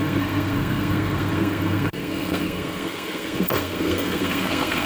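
A steady low hum of room tone, then a single sharp clink about two thirds of the way in as the glass lid of the cooking pot is lifted by its knob and knocks the pot's rim.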